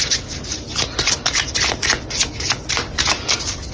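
A small deck of chakra oracle cards being shuffled by hand: a faint run of quick, irregular card clicks.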